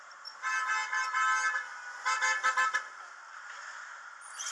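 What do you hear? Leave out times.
Street traffic with car horns honking.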